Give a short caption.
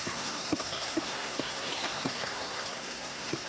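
Banana roti pancake sizzling in oil on a flat steel griddle, a steady hiss.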